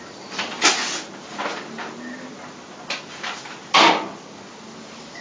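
Handling noises: a short scrape a little over half a second in, a few light clicks, and a sharper knock past the middle, the loudest sound.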